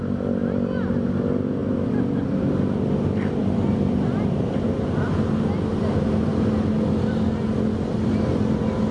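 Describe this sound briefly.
Steady road traffic noise.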